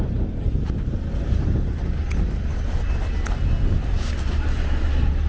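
Steady low rumble of city street traffic, with red double-decker buses running alongside the pavement, and wind buffeting the microphone.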